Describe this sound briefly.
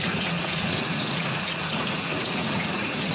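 Hot water running from a faucet into a plastic utility sink, splashing over a wool-wrapped soap bar held under the stream. The flow is steady.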